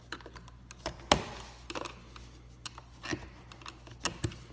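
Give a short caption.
Flathead screwdriver prying at a clipped-in plastic interior door handle of a Honda Accord: scattered small plastic clicks and scraping.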